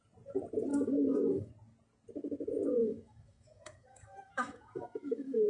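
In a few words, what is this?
chicken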